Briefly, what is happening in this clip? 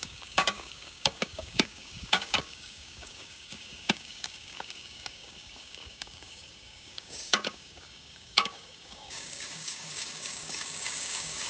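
Metal spatula stirring and scraping the bottom of a large steel pot of frying meat, split peas and tomato paste over a wood fire, with a sizzling hiss under the repeated scrapes and clicks.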